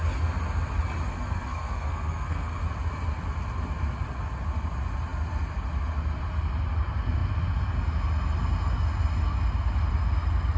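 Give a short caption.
Union Pacific diesel locomotives running as they move along the yard tracks: a loud, steady low rumble.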